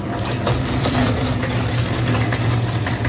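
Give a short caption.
Motor-driven meat grinder running with a steady hum while it crushes hard-candy lollipops, with scattered crackling crunches as the candy breaks up in the grinder.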